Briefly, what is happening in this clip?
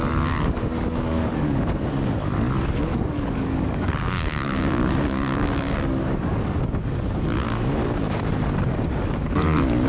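Motor whine from a small camera drone's propellers, mixed with a dirt bike engine revving.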